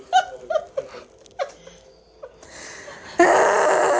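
A woman giggling in short bursts close to the microphone, then, about three seconds in, a loud rough rushing noise that sets in suddenly and holds to the end.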